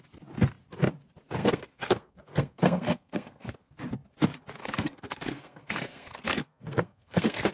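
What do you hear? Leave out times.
Hands stocking a refrigerator.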